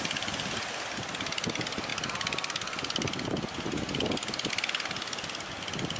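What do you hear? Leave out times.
Surf breaking and wind buffeting the microphone in irregular gusts, with the engines of motorised wooden outrigger fishing boats running under it.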